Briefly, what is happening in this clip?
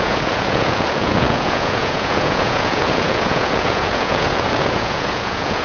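Steady, loud wind rush over the microphone of a Piaggio NRG Extreme 50cc two-stroke scooter ridden near top speed, about 85–90 km/h. Underneath it, the engine with its Yasuni R exhaust is running flat out, largely masked by the wind.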